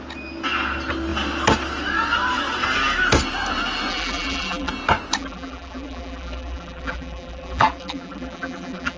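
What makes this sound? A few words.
rubber pulley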